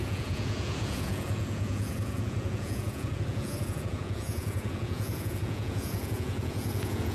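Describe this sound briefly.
Road traffic.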